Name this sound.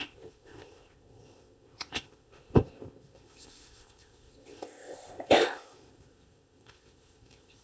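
hand handling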